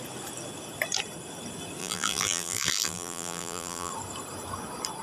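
A few short, wet crunching and splashing steps, the loudest pair about two and a half seconds in: footsteps wading over a shallow, shelly tidal flat, with faint hiss between them.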